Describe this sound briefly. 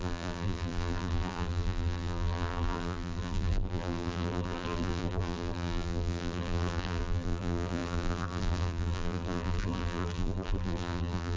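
Wind buffeting the microphone and tyres rolling over a dirt trail as a mountain bike descends at speed, with scattered knocks as it hits bumps.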